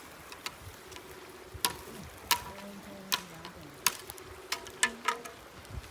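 Wood fire crackling, with about eight sharp, irregular snaps and pops over a low hiss.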